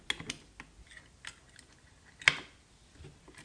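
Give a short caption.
Irregular light clicks and taps of small metal parts as component leads and a pointed tool are worked onto the turrets of an amplifier turret board.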